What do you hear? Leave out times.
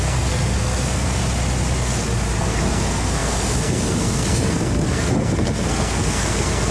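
Cross-river ferry's engine running steadily under way, a low hum, with water rushing past the hull and wind buffeting the microphone.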